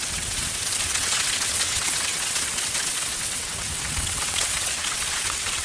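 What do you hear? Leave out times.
Freezing rain falling steadily through bare, ice-coated trees: a dense patter of many fine ticks from drops striking twigs and branches.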